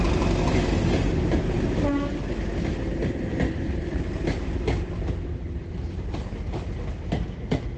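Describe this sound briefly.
Class 37 diesel locomotive's English Electric V12 engine running as it passes with a hauled Class 730 electric unit in tow.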